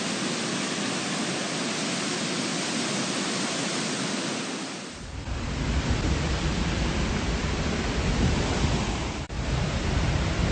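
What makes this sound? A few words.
waterfall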